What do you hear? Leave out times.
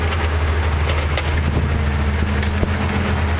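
Heavy diesel engine of a Prentice 210E knuckleboom log loader running steadily under load, with a few knocks and cracks of logs handled in its grapple.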